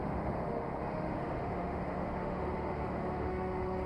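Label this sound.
kart engine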